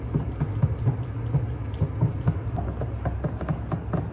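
Black tint being mixed into white house paint in a container: irregular light taps and clicks of a stirrer against the container, over a steady low hum.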